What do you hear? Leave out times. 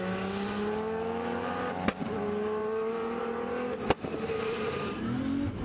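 Turbocharged Toyota GR Supra drift car's engine revving hard.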